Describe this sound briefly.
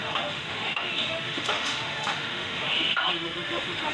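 Mixed kata-kat (chopped offal) frying on a large flat iron griddle in ghee, sizzling steadily.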